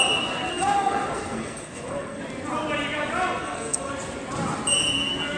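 Voices and shouting echoing in a large sports hall, with two high squeaks about a second long each, one at the start and one about four and a half seconds in.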